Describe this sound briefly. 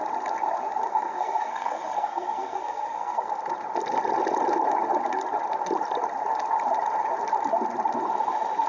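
Underwater sound picked up through a camera's housing: a steady hum.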